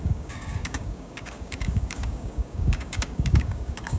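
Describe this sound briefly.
An irregular run of light clicks and taps, much like typing on a keyboard, with dull low thumps among them.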